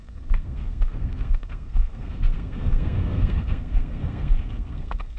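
Schwinn mountain bike rolling over a rough crushed-rock track: tyres crunching on gravel with frequent knocks and rattles as it bounces over bumps, and wind buffeting the microphone.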